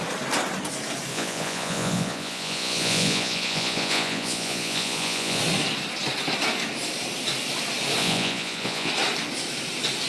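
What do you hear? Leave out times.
Heidelberg KSBA cylinder letterpress running, its mechanism clattering over a steady hiss as it feeds and prints sheets.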